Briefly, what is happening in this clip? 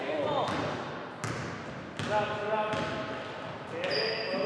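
A basketball bouncing on a hardwood gym floor, a series of irregular sharp bounces during play, with players' voices calling out. It all echoes in the large gym.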